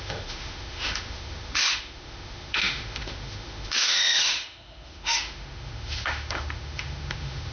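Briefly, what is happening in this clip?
Impact wrench spinning off a scooter's muffler mounting bolts in several short spurts, with clicks and clinks of tools and metal parts in between. A steady low hum runs underneath.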